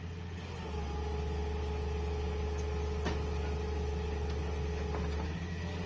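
Hitachi Zaxis 200 crawler excavator's diesel engine running under load, with a steady hydraulic whine as the boom presses the bucket into the ground and lifts the machine's tracks. The whine starts about half a second in and drops away near the end.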